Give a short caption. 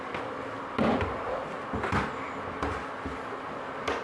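A toddler's hands and knees knocking on wooden stair treads as he climbs: about eight irregular thumps.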